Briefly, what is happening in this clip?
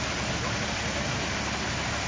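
Water pouring onto the kvernkall, the horizontal water wheel beneath a small Norwegian grist mill, and crashing down the rocks below in a steady loud rush with a low rumble.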